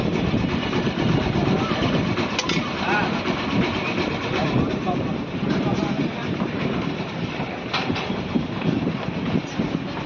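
Wind buffeting the microphone in a steady rumble, over indistinct voices of people talking, with a couple of short clicks.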